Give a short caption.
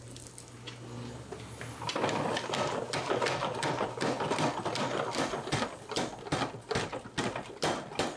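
Mechanical power hammer pounding a red-hot steel knife blank.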